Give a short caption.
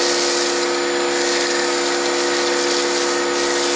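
Pressure washer running with a steady motor whine under the hiss of a Griot's Boss foam cannon spraying foam.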